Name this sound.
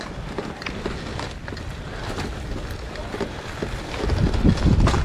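mountain bike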